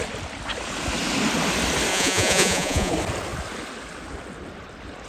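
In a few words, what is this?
sea waves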